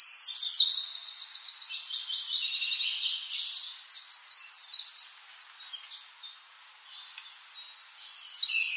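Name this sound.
bird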